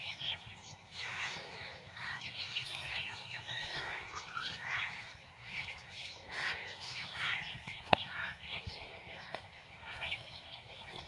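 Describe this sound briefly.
Many birds chirping and calling in a continuous chorus of short, overlapping high calls, faint throughout.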